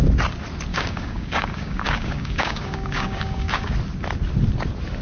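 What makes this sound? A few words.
footsteps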